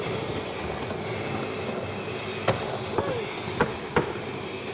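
Skateboard wheels rolling across a skate bowl, a steady rumble, with sharp clacks of the board about two and a half seconds in and twice more around four seconds in.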